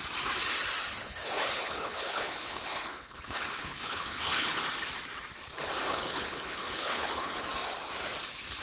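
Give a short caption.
Skis hissing and scraping over snow through a run of turns.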